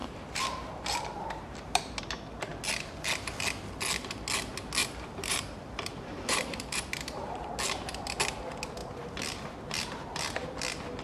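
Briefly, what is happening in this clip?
Hand ratchet wrench clicking in quick runs with short pauses as it is swung back and forth, driving bolts on a manual gearbox's cover housing.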